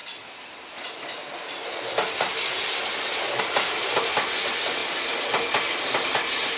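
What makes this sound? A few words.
electric train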